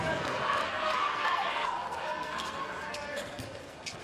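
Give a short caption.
A handball bouncing on the hard indoor court floor in a run of sharp bounces, over the steady background noise of an arena.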